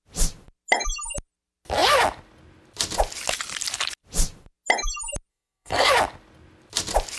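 News channel's sound logo over the end card: a short run of pops, quick stepped blips and a swooping whoosh, separated by brief silences. The sequence plays twice, the second starting about four seconds in.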